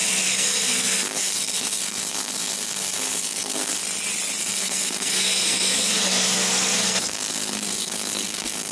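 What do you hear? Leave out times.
AC TIG welding arc on an aluminium bicycle frame tube.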